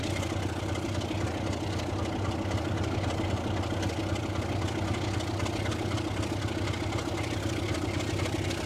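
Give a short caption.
Diesel locomotive engine of a Class 33 and Class 69 pair (33012 and 69005) running steadily, heard from aboard the train it is hauling.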